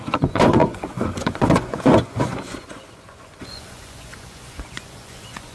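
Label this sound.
outdoor ambience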